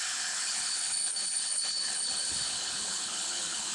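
Steady, loud hiss of steam escaping from BR Standard Class 4 tank locomotive 80080, venting low at the front beside the cylinders, with a faint thin high tone through the first couple of seconds.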